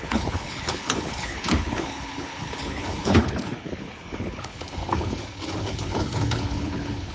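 McNeilus rear-loader garbage truck's hydraulic cart tipper dumping a wheeled trash cart and lowering it, with repeated clanks and a loud knock about three and a half seconds in. The truck's engine runs underneath, and a steady hydraulic hum comes in partway through.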